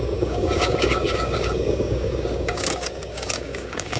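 A spatula scraping and stirring a roux in a cast-iron skillet. About three seconds in it gives way to sharp crinkling clicks as a plastic bag of shredded cheese is handled and pulled open.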